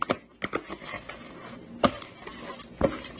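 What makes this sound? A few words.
ladle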